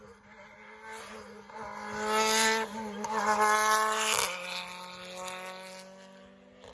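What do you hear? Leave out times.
BTCC touring car's turbocharged two-litre four-cylinder engine at racing speed, passing close.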